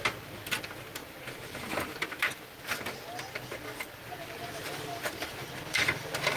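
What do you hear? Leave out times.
Irregular sharp clicks and knocks of the HP LaserJet 1320's plastic covers and control panel being handled and snapped into place.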